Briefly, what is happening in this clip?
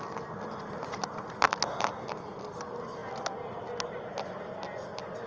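Muffled, indistinct voices, with rubbing and scattered sharp clicks as the body camera brushes against the wearer's clothing and gear.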